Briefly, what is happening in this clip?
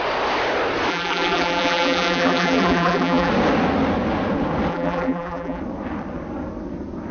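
A heavy diesel engine running hard.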